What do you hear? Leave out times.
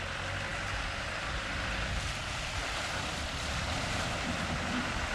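Land Rover Discovery 4x4 engines running as the vehicles drive through deep muddy water, with water churning and sloshing around them.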